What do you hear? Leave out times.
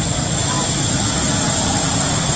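Steady high-pitched insect drone, typical of cicadas.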